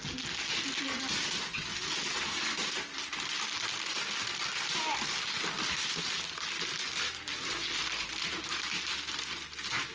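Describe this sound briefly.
Foil and paper gift wrap being ripped and crinkled off two large boxes, a near-continuous run of tearing and rustling with many sharp rips.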